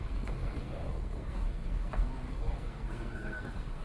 Xinzhuang Station, New Taipei City - In the subway station
Xinzhuang District, New Taipei City, Taiwan, 1 November, 20:24